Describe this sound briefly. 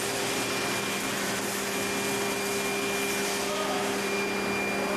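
Okuma & Howa HL-20 CNC turning center running.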